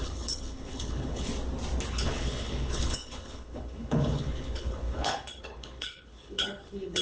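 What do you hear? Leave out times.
Dishes and glassware clinking and clattering as they are handled and put away.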